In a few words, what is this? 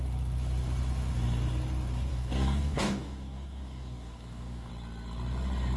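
dump truck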